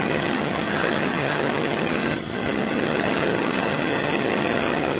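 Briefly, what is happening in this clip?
Florida East Coast intermodal freight train rolling steadily past, its trailer and container flatcars clattering clickety-clack over the rail joints in a continuous loud rumble.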